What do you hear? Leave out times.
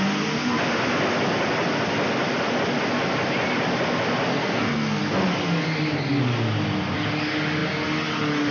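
Small buggy's engine revving up and down as the car drifts in tight circles, its pitch rising and falling.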